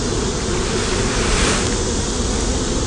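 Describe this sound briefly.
Honey bees buzzing steadily around an open hive, with a few faint clicks from frames being handled.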